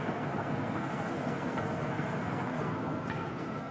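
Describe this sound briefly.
American Pacemaker engine lathe running under power, its headstock gearing and 10-horsepower drive spinning the 18-inch four-jaw chuck with a steady mechanical whir.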